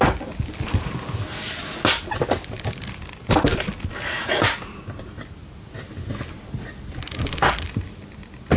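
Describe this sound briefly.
Handling noise as a video camera is moved and set up: irregular knocks, clicks and rustles, about a dozen of them, spaced unevenly.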